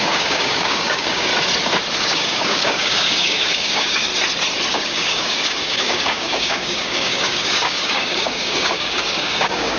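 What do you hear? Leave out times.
Metre-gauge Mallet steam locomotive and its carriages rolling slowly past, with steam hissing and the wheels clicking over the rail joints.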